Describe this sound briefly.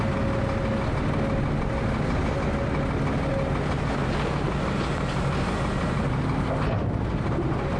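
Heavy diesel engine of earthmoving machinery running steadily.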